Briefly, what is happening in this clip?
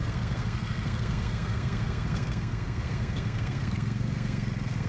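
Busy city road traffic: a steady rumble of engines and tyres, with short vehicle horn toots.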